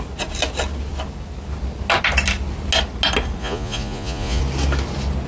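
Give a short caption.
Socket ratchet clicking and small metal clinks as exhaust manifold nuts are backed off their studs on a BMW M52TU/M54 engine, in a few short runs of clicks with pauses between.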